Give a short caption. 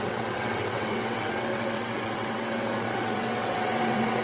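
Shark upright vacuum cleaner running steadily as it is pushed back and forth over a carpet mat, a constant high whine over the motor's hum, swelling a little with each stroke.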